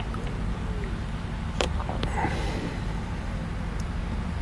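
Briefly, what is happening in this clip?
Steady low outdoor rumble, with a few faint clicks and taps scattered through it.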